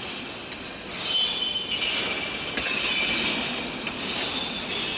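Cut-steel face discs of Kadishman's Shalekhet clanking and scraping against one another underfoot, a jangling metallic clatter with ringing tones. The sharpest clanks come about one and a half and three seconds in.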